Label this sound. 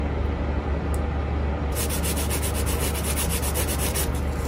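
rubbing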